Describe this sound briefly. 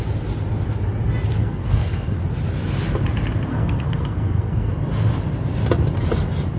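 A steady low background rumble.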